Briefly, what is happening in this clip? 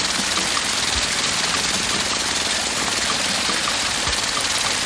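Small motor of a miniature water pump running steadily.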